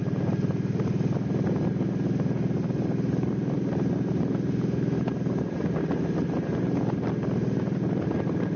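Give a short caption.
Suzuki Intruder VL800's 45-degree V-twin engine running steadily at highway cruising speed.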